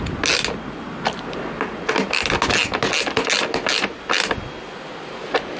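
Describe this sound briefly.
Ratchet screwdriver clicking in quick irregular runs as a fly screen's mounting bolts are tightened by hand. The clicks come mainly in two runs.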